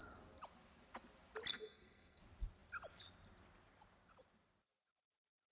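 Horned lark giving short, high chirps, each trailed by a long artificial echo, sparse and irregular, thinning out and stopping about four and a half seconds in.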